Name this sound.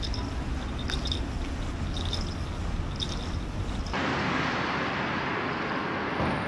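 wind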